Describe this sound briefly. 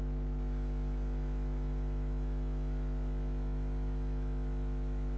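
Steady electrical mains hum: a low 50 Hz drone with a stack of overtones, unchanging throughout and with no other sound over it.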